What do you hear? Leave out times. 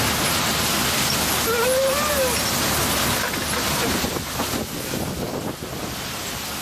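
Steady rushing hiss of water spraying onto a wash plant's rubber conveyor belt as wet rocks ride along it, with the plant's machinery running underneath.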